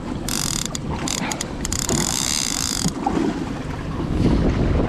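Fishing reel ratcheting in two bursts, a short one about half a second in and a longer one from about two seconds in, over steady wind noise on the microphone.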